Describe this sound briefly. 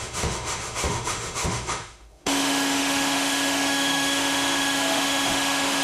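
Hacksaw cutting 3 mm aluminium bar stock in a plastic miter box, a run of quick back-and-forth strokes.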